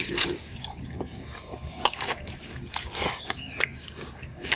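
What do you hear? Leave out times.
Close-up eating sounds: chewing and biting grilled abalone topped with scallion oil and crunchy peanuts, with scattered sharp clicks as a metal fork picks at the abalone shell.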